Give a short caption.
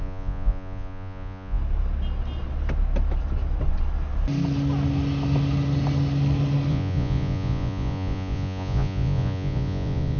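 Car engine running as the car manoeuvres with a small utility trailer in tow, heard from inside the cabin as a low rumble.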